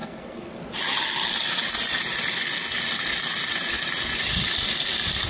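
Toy stand mixer's small battery-powered motor and plastic gears running steadily. A click comes just before it, and it starts about half a second in and drops away near the end.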